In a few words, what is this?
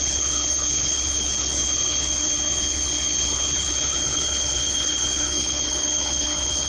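CNC machine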